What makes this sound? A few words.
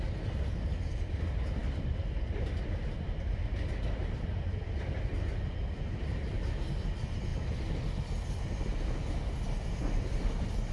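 freight train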